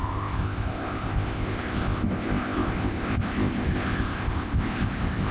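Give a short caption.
Steam-hauled passenger train running through a station behind double-headed R-class steam locomotives.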